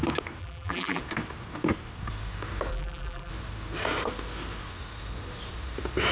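Ratchet and 10 mm socket tightening a bolt on a cold air intake's airbox: scattered clicks and light metal knocks, with a short breath-like rush about six seconds in.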